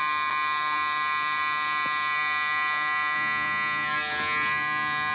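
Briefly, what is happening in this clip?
Electric hair clippers buzzing steadily while cutting close along the hairline and temple. The buzz wavers briefly a few times as the blade meets the hair.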